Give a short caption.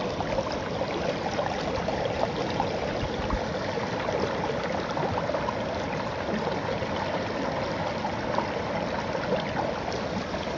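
Shallow river running fast over rocks and through a small aluminium gold sluice box set in the current: a steady rush of water with many small splashes and trickles.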